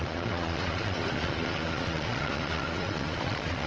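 KiwiRail freight train's container wagons rolling past, a steady noise of wheels on the rails, strongest in the low end.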